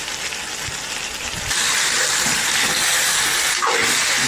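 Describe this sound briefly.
Chicken, sliced potatoes, tomatoes and green chillies sizzling in hot oil in a metal cooking pot as the biryani masala is fried.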